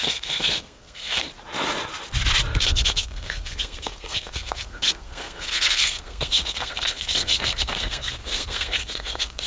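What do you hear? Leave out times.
Snow scooped by hand and rubbed over bare skin: irregular scrubbing, crunchy strokes with short pauses between them.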